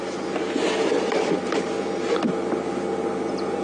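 A steady mechanical hum holding a few even tones, with a few faint clicks scattered through it.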